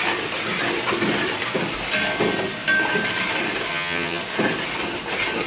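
Chopped tomatoes sizzling in hot oil and fried onions in a large metal pan, a loud steamy hiss that rises suddenly as they go in. A steel spatula scrapes and stirs through it.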